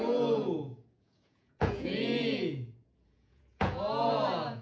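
Three alike bursts about two seconds apart, each a sharp thunk followed by about a second of a voice-like exclamation.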